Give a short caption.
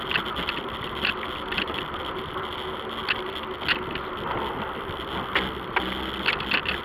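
Wind and road noise on an action camera riding on a moving bicycle, with sharp clicks and rattles of the bike and camera mount over bumps.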